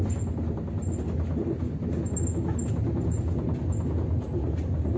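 Moving passenger train heard from inside the coach: a steady low rumble with light clicks and rattles.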